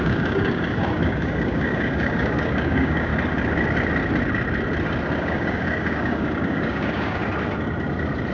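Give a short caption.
Freight train hopper wagons rolling past: a steady rumble of steel wheels on the rails with a continuous high metallic squeal.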